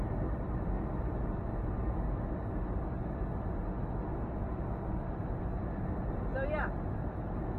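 Steady drone of a semi truck's engine and tyre noise heard inside the cab while cruising on the highway. A short voice sound comes about six and a half seconds in, and brief speech again near the end.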